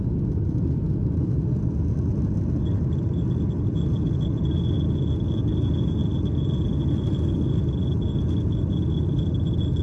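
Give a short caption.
Steady, loud rumble of a Boeing 737-800's CFM56-7B turbofan engines at climb thrust, heard inside the cabin just after takeoff.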